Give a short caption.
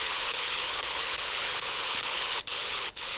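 FM static hiss from a Tecsun portable radio's speaker while it is tuned between stations. Late on.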